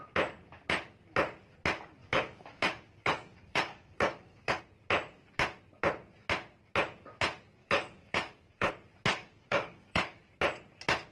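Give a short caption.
Hand hammer striking hot rebar on a steel post anvil as the blade is drawn out.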